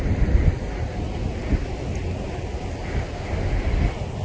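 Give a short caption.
Wind blowing across the microphone: a steady low rush with stronger gusts a few times, over the wash of the sea.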